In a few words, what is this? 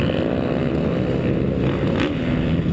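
dirt bike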